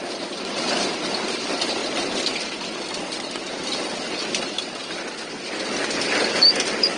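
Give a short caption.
Apple harvester's elevator conveyor running, dropping a stream of juice apples that tumble and thud onto a trailer heaped with apples, in a dense rattling clatter that swells and fades.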